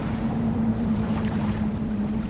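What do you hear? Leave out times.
Small waves washing up on a sandy beach, with wind on the microphone.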